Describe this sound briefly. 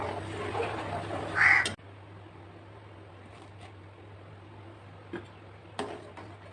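Metal spoon stirring milk in an aluminium pot, with scattered sharp clinks and scrapes against the pot.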